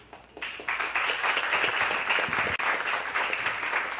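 Audience applauding: a few scattered claps, then within the first second dense, steady applause.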